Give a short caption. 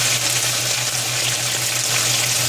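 Chicken wings frying in hot oil in a cast iron skillet: a steady sizzle over a steady low hum.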